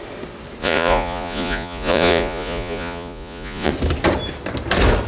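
A glass baking dish set down on a metal oven rack with a sharp clank, then scraping and clicks as the rack is slid in, and the oven door shut with a heavy thump near the end.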